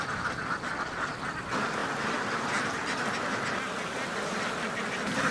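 A very large flock of domestic ducks quacking together in a dense, continuous chorus.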